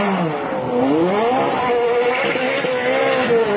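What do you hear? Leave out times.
Sports car engines revving as the cars pull away and drive past, the engine note rising and falling several times.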